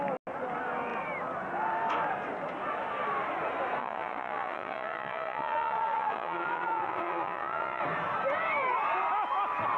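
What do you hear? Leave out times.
Football crowd in the stands, many voices overlapping in shouts and cheers.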